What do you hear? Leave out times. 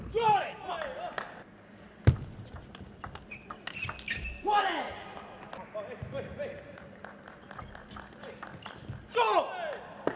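Table tennis rallies.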